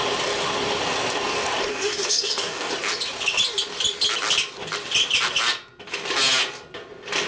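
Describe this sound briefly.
Cordless drill boring holes through the wall of a steel barrel.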